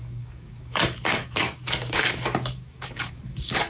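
Tarot cards being handled: a string of soft clicks and snaps as a card is drawn and flipped from the deck, starting about a second in, over a faint low hum.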